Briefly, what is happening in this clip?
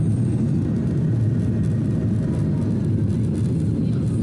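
Steady, loud cabin roar of a Boeing 737-800 in its climb after takeoff: the CFM56-7B engines and rushing airflow, heard from a seat over the wing.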